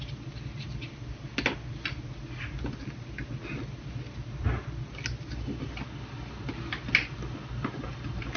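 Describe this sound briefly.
Folded origami paper being handled, creased and pressed together: scattered small crinkles and clicks of paper, over a faint steady low hum.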